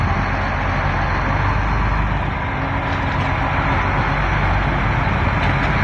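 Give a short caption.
Concrete mixer truck's heavy diesel engine running steadily, a continuous low engine noise.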